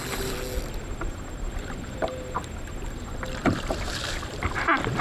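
Water splashing and lapping around a kayak as a hooked striped bass thrashes at the surface beside it, with a brief loud thump near the end.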